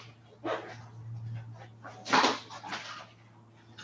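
Handling noise as a power cable is plugged into a device: a few short knocks and rustles, the loudest a little past halfway, over a low steady hum.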